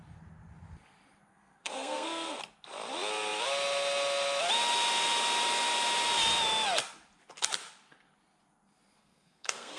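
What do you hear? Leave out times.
DeWalt cordless drill driving screws through a plastic electrical box into a wooden stud. There are two long runs of the motor, its whine stepping up in pitch as the trigger is squeezed.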